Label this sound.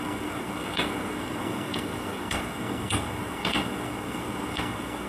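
eating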